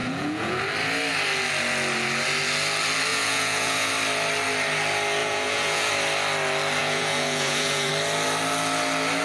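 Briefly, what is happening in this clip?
V8 engine of a Minneapolis-Moline hot rod pulling tractor at full throttle hauling a weight-transfer sled: the revs climb at the launch, hold high and steady.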